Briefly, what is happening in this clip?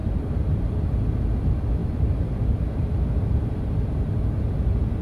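Vehicle engine idling, a steady low rumble heard inside the cab.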